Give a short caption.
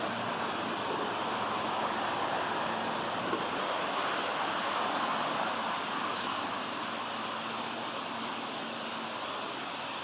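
Steady rushing background noise.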